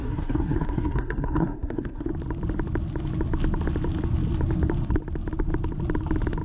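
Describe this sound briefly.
Wind buffeting the microphone of a handlebar-mounted GoPro HERO Session on a moving bicycle: a steady low rumble with tyre noise.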